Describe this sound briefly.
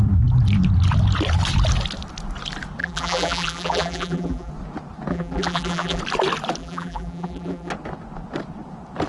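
Water splashing and sloshing in three short bursts, with clicks and knocks, beside a small fishing boat.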